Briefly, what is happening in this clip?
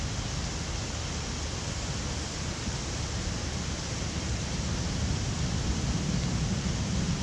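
Heavy rain falling during a thunderstorm: a steady, even hiss with a low rumble underneath.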